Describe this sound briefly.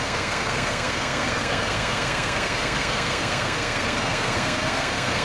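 Diesel semi-truck tractor engine running steadily at low speed.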